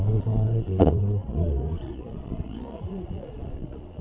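Muffled voices talking, with a single sharp knock about a second in.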